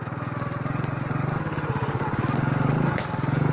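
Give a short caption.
Customized 50cc Honda Dream's single-cylinder four-stroke engine running while ridden over a dirt track.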